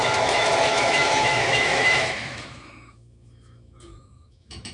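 Model train running on the layout track: wheels rolling and the locomotive's motor humming steadily. About two and a half seconds in it fades out as the train stops, followed by a few faint clicks.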